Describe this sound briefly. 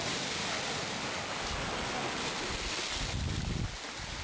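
Wind blowing across the microphone: a steady rush.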